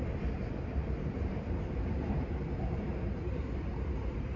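Steady low rumble of a Hong Kong Airport Express train running, heard from inside the passenger carriage.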